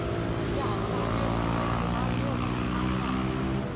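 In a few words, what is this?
vehicle engine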